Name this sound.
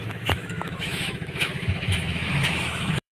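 engine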